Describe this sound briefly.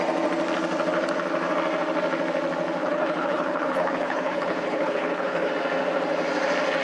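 Helicopter flying low overhead: a steady, continuous drone of rotor and turbine, its pitch drifting slightly as it moves.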